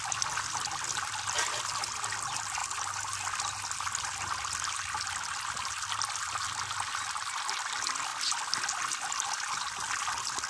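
Many thin streams of water from a small homemade fountain falling and splashing steadily into a tub of water, with a faint low hum underneath that fades about seven and a half seconds in.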